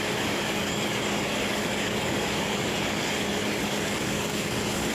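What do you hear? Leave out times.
Steady machinery noise of an aluminium can production line.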